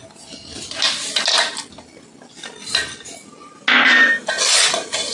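Metal spoon clinking and scraping against a stainless-steel bowl of crumbly rava laddu mixture as raisins are added: a few separate clinks, then a longer run of scraping and clatter from about three and a half seconds in.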